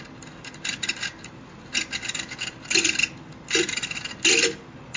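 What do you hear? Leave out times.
Bluebird M15V micro wing servo, a coreless motor driving all-metal gears, whirring in short bursts as it swings a pointer arm between its throws in a centering test.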